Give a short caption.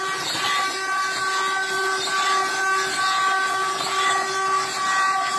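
Brazilian ox cart (carro de boi) singing as it rolls: the wooden axle turning against the cart's wooden bearing blocks gives a steady, high, whistle-like drone with several overtones, wavering slightly in strength.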